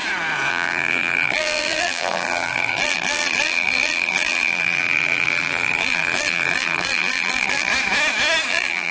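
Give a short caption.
The small nitro engine of an HPI Savage 25 RC monster truck revving up and down again and again as it is driven, a high-pitched buzzing whine.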